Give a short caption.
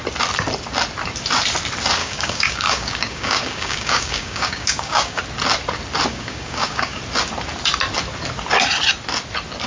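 Close-miked chewing and crunching of a mouthful of yeolmu (young radish) kimchi bibimbap, an irregular run of wet crunches and smacks.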